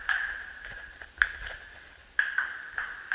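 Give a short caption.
Table tennis rally: a celluloid-type ping-pong ball clicking off paddles and the table, many sharp hits at a quick, uneven pace.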